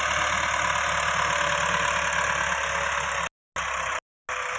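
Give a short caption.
Massey Ferguson 375 tractor's three-cylinder diesel engine running steadily under load as its front blade pushes soil. The sound cuts abruptly to silence several times.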